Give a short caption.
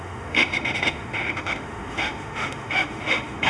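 A cotton swab scrubbing over a small surface-mount chip and its circuit board.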